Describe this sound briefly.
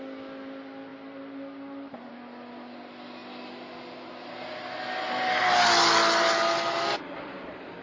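GT3 race car engines at speed in a few edited clips.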